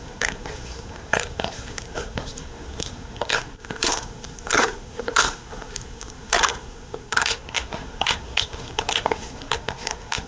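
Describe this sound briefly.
Sticky slime being kneaded and folded by hand, giving irregular sharp clicks and pops as it is squeezed, stretched and pressed.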